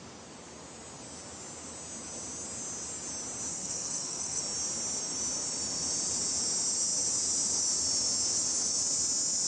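Dense, high-pitched insect chorus, a summer drone typical of cicadas, swelling steadily louder.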